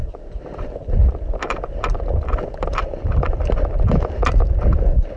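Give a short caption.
Footsteps on paving and dry grass with the clicking and rattling of carried gear, in an irregular run of sharp clicks over a low rumble of movement on the microphone.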